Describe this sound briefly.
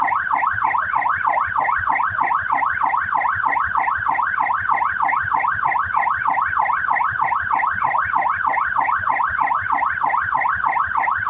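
Australian police car siren on a fast yelp.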